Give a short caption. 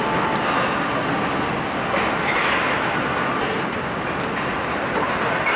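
Factory noise on a pickup truck assembly line: a steady din of machinery with scattered clicks and clanks.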